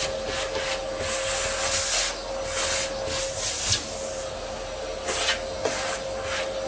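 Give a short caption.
Canister vacuum cleaner running with a steady whine while its hose nozzle sucks up sawdust from a carpeted board.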